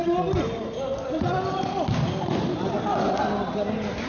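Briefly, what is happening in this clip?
A basketball bouncing on a concrete court floor, several sharp thuds at uneven intervals, with players' voices calling out over them.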